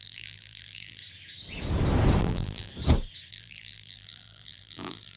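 A short rushing whoosh swells and fades about two seconds in, with a sharp knock near its end. Under it runs a steady background of insects, with birds chirping a few times.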